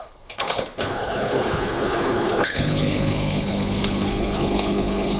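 Bean-to-cup coffee machine starting a brew with pre-ground coffee. A couple of clicks come near the start, then a quieter machine sound runs from about a second in. About two and a half seconds in it steps up to a louder, steady hum as coffee starts to pour.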